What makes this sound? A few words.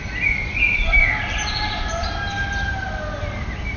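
bird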